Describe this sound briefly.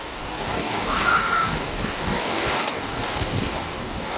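Small waves washing onto a sandy shore, with wind gusting on the microphone.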